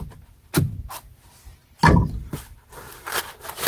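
Handling noise from a pocketknife and a small cardboard box: a few sharp clicks and knocks, the loudest about halfway through, then light cardboard rustling and tapping near the end.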